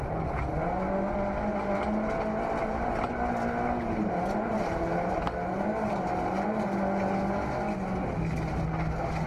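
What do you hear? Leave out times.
Rally car engine at high revs, heard from inside the cabin. The note climbs and drops repeatedly with gear changes and lifts.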